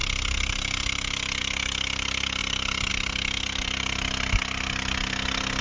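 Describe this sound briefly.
Engine of a narrow motorized river boat running steadily at speed, with water rushing and spraying past the hull.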